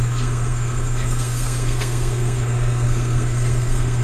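Steady low electrical hum from an open CRT television running on the repair bench.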